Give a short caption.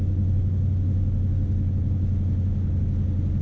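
Scania S520's V8 diesel engine running steadily, a deep, even drone that holds the same pitch and level throughout.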